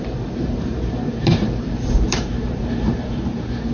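Two light, sharp clicks a little under a second apart, the first louder, from small hard objects knocking together while rocks are handled during gluing.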